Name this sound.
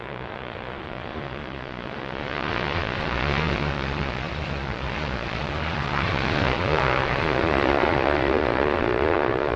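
jet engine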